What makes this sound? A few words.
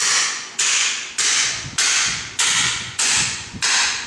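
hammer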